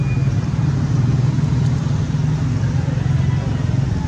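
A motor running steadily with a low, even hum.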